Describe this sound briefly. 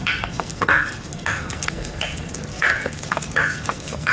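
Paper crackling and crinkling as a fringed strip of crepe-like red paper is wound and pressed by hand around a stick.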